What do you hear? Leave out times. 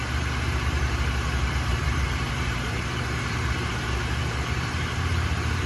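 Steady low hum of an aquarium pump, with a fainter even hiss over it.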